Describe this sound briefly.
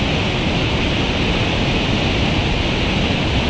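The swollen, silt-laden Panjshir River rushing through rapids at high flow: a steady, unbroken rush of churning whitewater.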